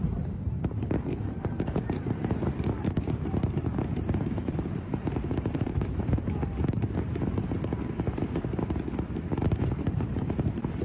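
Fireworks display going off heavily: many shells bursting at once, with dense, rapid, overlapping bangs and crackling over a continuous low rumble.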